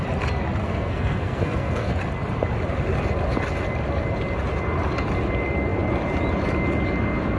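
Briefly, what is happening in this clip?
Jet ski engine running steadily at low speed, with wind buffeting the microphone.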